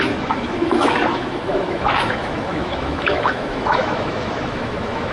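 Thermal pool water sloshing and lapping as a person wades into it, with a few short splashes about a second apart.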